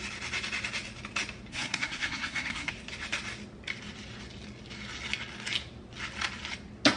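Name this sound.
scrub brush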